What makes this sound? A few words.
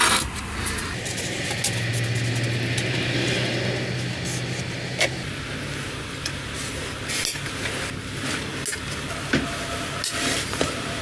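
magnet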